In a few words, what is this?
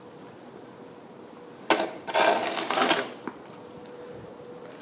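snow shovel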